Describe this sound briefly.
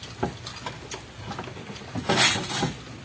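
Chain hoist rattling and clicking, with scattered metal clinks and knocks, as an engine hung from it is lowered and guided into the engine bay.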